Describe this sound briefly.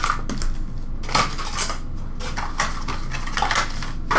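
Trading card pack wrappers crinkling and tearing as hockey card packs are opened, with the cards handled, in a run of irregular short rustles and clicks.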